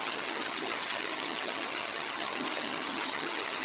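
Creek water flowing steadily.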